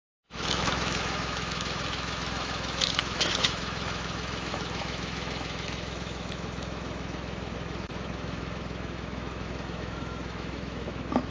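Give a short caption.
Steady outdoor background noise with a low hum.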